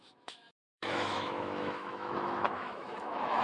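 Roadside traffic noise: a vehicle engine running steadily under the rush of passing traffic, swelling loudest near the end as a vehicle goes by. It begins after a brief break about a second in.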